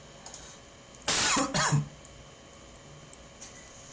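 A man coughing twice in quick succession, a little over a second in; the first cough is the longer and louder.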